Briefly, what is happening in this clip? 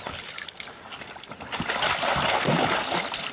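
A dog splashing and sloshing through shallow water as it digs at a beaver lodge. The splashes come irregularly.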